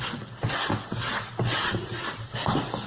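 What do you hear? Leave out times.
Thick homemade soap being stirred in a pot.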